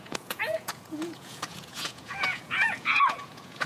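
A child imitating a dog, giving three short barks one after another in the second half, the last one loudest. There are faint scattered taps before the barks.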